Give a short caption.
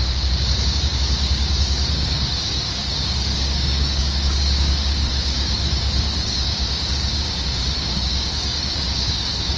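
Steady high-pitched insect chorus of crickets or similar, with a low rumble underneath.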